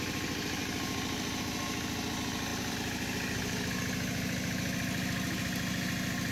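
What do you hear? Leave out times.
An engine running steadily at one constant speed, a continuous hum with no changes in pitch or level.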